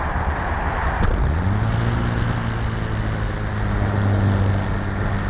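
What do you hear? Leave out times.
Motor and propeller of an RC Tiger Moth model airplane, heard from a camera on board.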